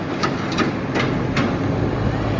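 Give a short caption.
Komatsu PC200 hydraulic excavator's diesel engine running steadily under load as it digs and loads soil into a dump truck.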